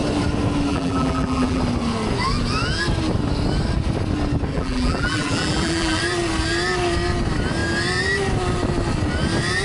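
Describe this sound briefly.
Stark Varg electric dirt bike's motor whining, its pitch rising and falling again and again with the throttle, over a steady rush of wind and road noise.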